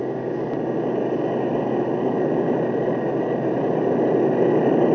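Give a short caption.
Grumman F-14A's twin TF30 turbofan jet engines during a landing and rollout.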